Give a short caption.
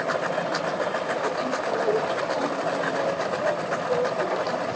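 Outboard boat motors idling, running steadily.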